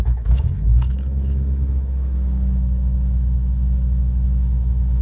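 Toyota 4A-GE smallport 1.6-litre twin-cam four-cylinder cranking on the starter for about a second, then catching and settling into a steady fast idle near 2,000 rpm, heard from inside the car. A cold start with the cold start injector unplugged, which it takes with no trouble.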